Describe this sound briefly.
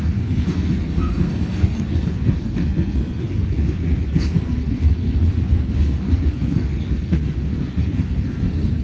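Freight train's tank cars and boxcars rolling past at close range: a steady, heavy rumble of steel wheels on rail.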